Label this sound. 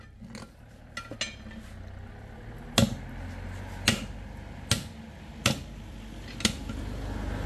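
hammer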